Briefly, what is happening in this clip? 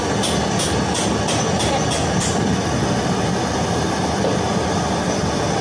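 Gas blowtorch flame burning with a steady rushing noise.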